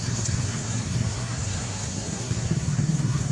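Steady low hum of an engine running at idle, with a fast, even pulse.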